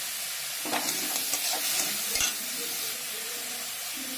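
Finely chopped cabbage, carrot and onion sizzling steadily in hot oil in a steel kadhai, with a steel spatula scraping and clinking against the pan as the vegetables are stirred, for a couple of seconds about half a second in.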